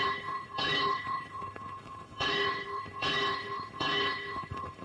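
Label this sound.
bell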